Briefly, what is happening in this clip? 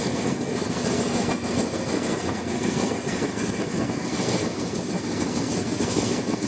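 Steady rumble and rattle of a moving passenger train's wheels running over the rails, heard from aboard the coach.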